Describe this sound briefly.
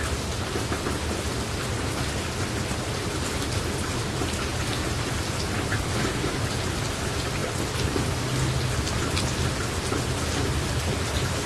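Steady rain falling: an even hiss with many separate drops ticking on a surface.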